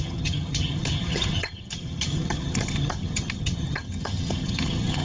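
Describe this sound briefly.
Stone pestle pounding in a stone mortar.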